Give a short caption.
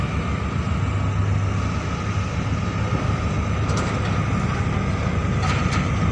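An engine running steadily: a constant low drone with a steady whine above it.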